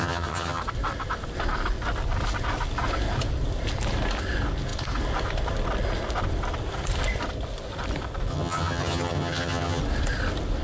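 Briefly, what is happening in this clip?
Mountain bike being ridden along a dirt trail: heavy wind buffeting on the microphone, tyre noise, and frequent clicks and rattles from the bike over rough ground.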